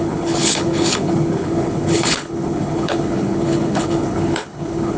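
Plastic case of a Souness SNI-F100 portable radio being handled and turned over in the hands: a few brief rustles and clicks, with a sharp click near the end.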